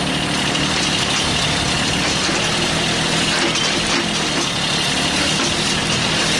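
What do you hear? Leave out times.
Kubota B8200 compact tractor's three-cylinder diesel engine running steadily, driving the backhoe hydraulics as the boom and bucket dig.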